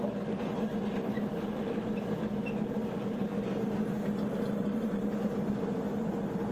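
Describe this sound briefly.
Woodmaster 725 thickness planer running steadily together with its dust collector, with a steady hum and a wide hiss, as a cupped elm slab is fed through the cutterhead.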